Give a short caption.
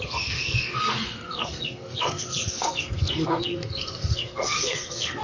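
Chickens clucking and chirping in a quick, busy run of short calls, with a few sharp knocks of parts being handled.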